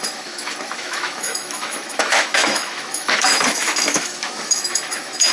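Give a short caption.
A treadmill running with a steady hiss, broken by irregular knocks and clatters, while a German Shepherd makes small sounds close to the microphone.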